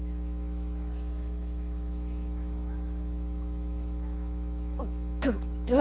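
Steady electrical mains hum. About five and a half seconds in there is a short click, then a girl's loud, wavering groan of disgust at a mouthful of raw egg.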